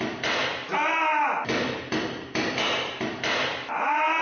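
Repeated hammer blows on metal at a bench vise, about two to three strikes a second. Twice, a drawn-out tone rises and falls over the blows.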